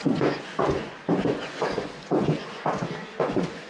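Footsteps on a hardwood floor, walking at an even pace of about two steps a second.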